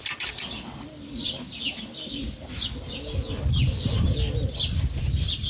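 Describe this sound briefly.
Pigeons flapping their wings.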